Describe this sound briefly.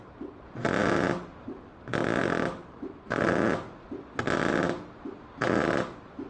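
MIG wire-feed welder laying a bridge tack across a gap on a steel frame, with the machine set hot.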